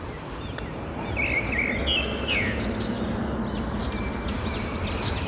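Small birds chirping in short calls over a steady outdoor background hum, with a couple of brief sharp ticks.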